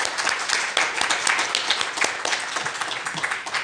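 Audience applause: a spread of hand claps with some loud, sharp ones standing out nearby, dying away near the end.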